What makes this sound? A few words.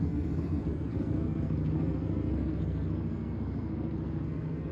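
vehicle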